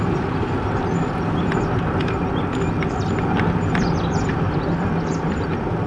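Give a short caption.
Steady engine and road noise from a moving vehicle.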